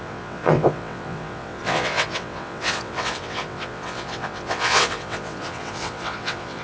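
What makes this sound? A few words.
glass, wrapper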